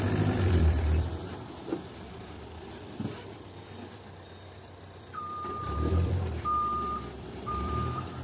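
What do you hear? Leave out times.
Old Toyota Dyna dump truck manoeuvring over dirt, its engine revving up and dropping back in repeated surges.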